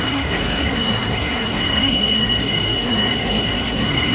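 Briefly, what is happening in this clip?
Jiangyin Huafeng rotogravure printing press running in production, a steady mechanical rumble with a constant high whine.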